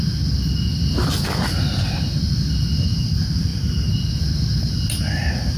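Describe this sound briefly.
Insects calling steadily: a continuous high drone.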